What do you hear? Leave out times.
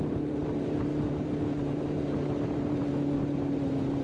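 Outboard motor running steadily at cruising speed, driving a small aluminum fishing boat, with water noise along the hull.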